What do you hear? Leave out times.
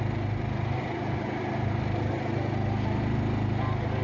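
Small engine of a motor vehicle running steadily, heard from on board as it drives along, with a constant low hum.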